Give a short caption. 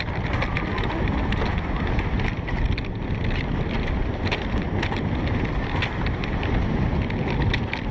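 Alpine coaster sled running fast down its steel tube track: the wheels rumble and rattle on the rails, with frequent clacks, over a steady rush of wind on the microphone.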